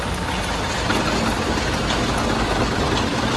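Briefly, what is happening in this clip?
Diesel tipper truck running while it finishes dumping a load of crushed stone and lowers its tipping bed.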